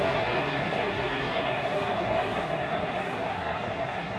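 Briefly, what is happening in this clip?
Washington Metro electric train pulling out of the station into the tunnel, its running noise and a steady whine slowly fading as it moves away.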